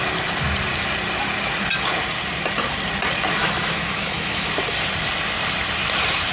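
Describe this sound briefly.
Fish pieces frying in sauce in a pan.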